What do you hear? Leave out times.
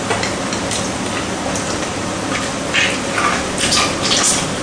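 Wet smacks, clicks and squelches of raw lamb heart being bitten into and torn at with the teeth while held in the hands.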